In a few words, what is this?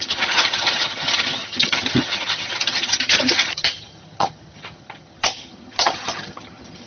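knocking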